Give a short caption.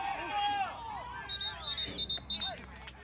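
Sideline spectators shouting and calling out during a youth football play, with raised, drawn-out voices.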